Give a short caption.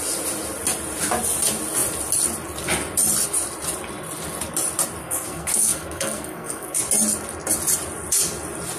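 Metal spatula repeatedly scraping and clinking against a stainless steel pan while stirring mushrooms and spice powder. A steady sizzle of frying runs underneath.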